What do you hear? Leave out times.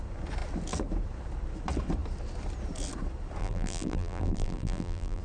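Irregular metallic clicks and knocks from a hand tool and Torx 50 bit being worked on a tight, rusted seat mounting bolt, over a steady low hum.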